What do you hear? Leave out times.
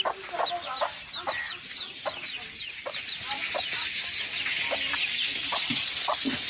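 A domestic hen clucking in short, low calls while her chick peeps in quick, high, falling chirps.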